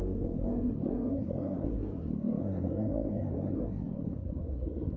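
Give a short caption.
Several off-road race engines running at once, each revving up and falling back in turn, overlapping without a break.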